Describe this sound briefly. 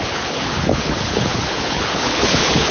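Ocean surf breaking and washing over rocks.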